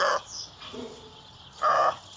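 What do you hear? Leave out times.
Golden takin calling.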